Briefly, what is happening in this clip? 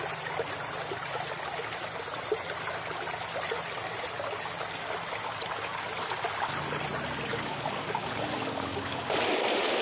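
Small rocky stream running steadily.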